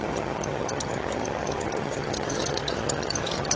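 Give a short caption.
Steady rush of a river with small, scattered crackles and clicks from a fine lock of hair being twisted around the fingers and pulled in the hair-cracking technique.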